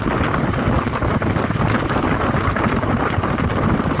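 Wind buffeting the microphone through an open window, over the road and engine noise of a moving vehicle: a loud, steady rushing rumble with irregular flutter.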